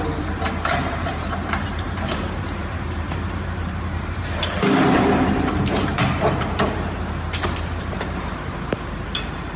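Scattered light clicks and taps from a manual screen printing press's screen frame and clamps being handled and adjusted, with one loud knock about five seconds in that rings briefly. A low steady hum runs underneath.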